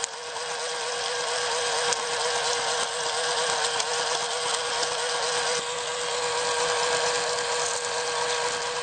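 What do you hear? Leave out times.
Small electric motor of a homemade cardboard thresher model running steadily with a high whine and rattle as it threshes straw.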